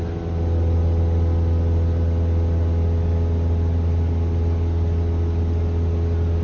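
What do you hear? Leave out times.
Propeller plane's engine running steadily in flight.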